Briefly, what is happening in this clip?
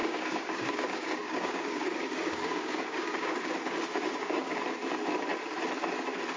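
Countertop blender running steadily as it purées cake, with a constant whine over the churning of the jar.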